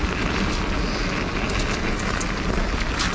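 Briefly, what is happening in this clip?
Mountain bike tyres rolling over a wet gravel trail, a steady crackling hiss, with wind buffeting the camera's microphone.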